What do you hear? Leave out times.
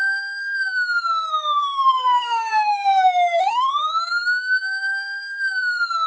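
Emergency vehicle siren heard close up, sounding a wail: the pitch rises quickly, holds briefly at the top.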